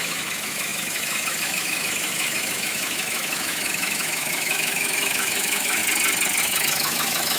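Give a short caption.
1929 Ford Model AA truck's four-cylinder engine running as the truck drives along the street.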